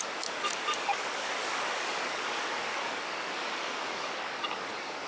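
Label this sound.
sand scoop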